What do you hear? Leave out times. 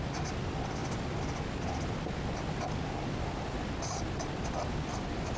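Felt-tip marker drawing on a paper notepad: faint scratching of quick short strokes, in three spells with pauses between.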